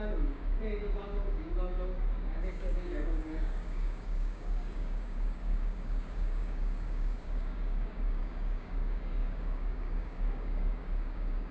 Zhongli City - Bus Terminus
in the Bus station hall, Sony PCM D50 + Soundman OKM II